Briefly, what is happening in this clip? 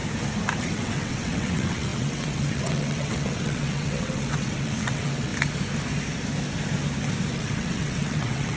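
Steady rush of running water, like a tap left running, over a low hum, with a few light clicks on top.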